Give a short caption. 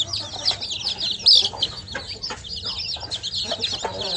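A brood of week-old chicks peeping nonstop, many short high cheeps overlapping.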